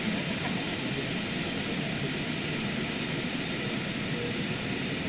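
Small gas-turbine engine of a large radio-controlled scale H145 helicopter running steadily on the ground with its rotor turning: a steady rushing noise with a thin, high, held whine.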